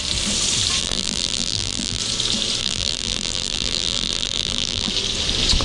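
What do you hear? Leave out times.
Sliced mushrooms sizzling steadily in hot butter, bacon grease and olive oil in a cast-iron pan, stirred with a wooden spoon.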